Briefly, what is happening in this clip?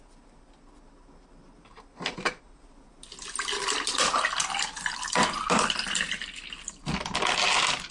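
Ice cubes tipped from a plastic ice bin clattering loudly into a glass pitcher.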